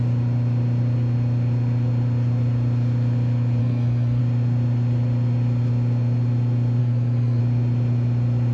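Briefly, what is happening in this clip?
Metal lathe running with a steady low hum while a part turns in the chuck and is dressed by hand with a file.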